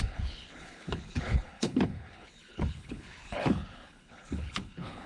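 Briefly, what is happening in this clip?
Footsteps climbing steep stairs, with trekking-pole tips clicking against the steps.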